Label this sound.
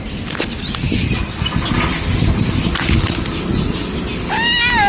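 cat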